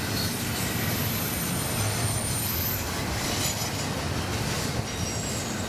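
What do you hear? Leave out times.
Double-stack container freight train rolling past at close range: a steady, loud rumble of well cars on the rails, with brief high-pitched wheel squeals now and then and occasional clacks of wheels over rail joints.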